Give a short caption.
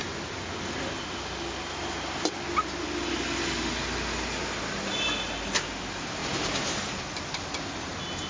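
Steady road traffic noise, a low rumble of passing vehicles, with a few sharp clicks and some short high tones scattered through it.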